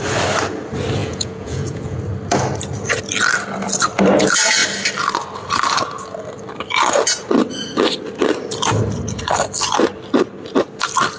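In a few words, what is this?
ice chewing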